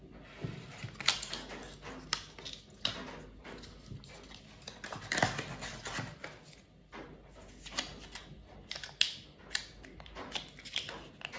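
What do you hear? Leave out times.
Cardboard packaging and plastic wrap rustling and crinkling as a boxed charger is unpacked and handled, with irregular small taps and clicks.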